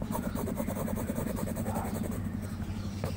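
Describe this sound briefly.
Pencil scratching on paper in quick, repeated back-and-forth hatching strokes as an area is shaded in.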